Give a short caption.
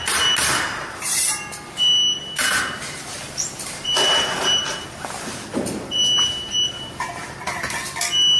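Stainless steel tissue-processor dehydration baskets and slotted inner racks clinking and rattling as they are handled and fitted together.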